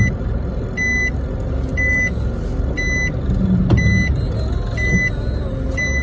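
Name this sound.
reversing beeper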